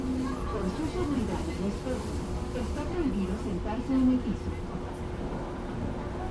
Soundscapes > Urban
Announcement to passengers that sitting on the floor on the train is not permitted. This is the light urban train system in Guadalajara, México.
soundscape, urban, Announcement, field-recording, train, Guadalajara